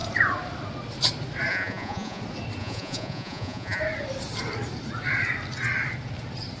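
Crows cawing faintly a few times, two calls close together near the end, with a few short sharp clicks in between.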